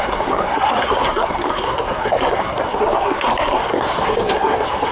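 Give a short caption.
Shallow stream running over rocks, with scattered splashes from a hooked chub thrashing at the surface as it is played in.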